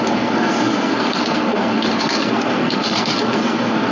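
Computer keyboard typing: a few irregular clusters of light keystrokes over a steady background hiss.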